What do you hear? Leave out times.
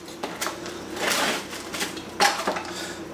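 Kitchen scissors snipping open a plastic meat package: a few sharp snips.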